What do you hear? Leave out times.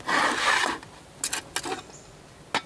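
Irregular light clicks and knocks of objects being handled.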